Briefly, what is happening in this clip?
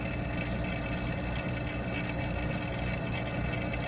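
Steady mechanical hum of a pond pump, heard underwater: a low rumble with several fixed tones above it, unchanging throughout.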